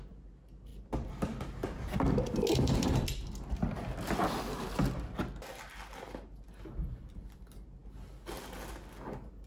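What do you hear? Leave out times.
Unpacking a cardboard box by hand: cardboard flaps and packing paper rustling, with scattered knocks.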